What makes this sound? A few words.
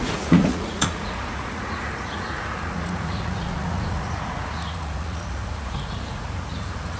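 puppy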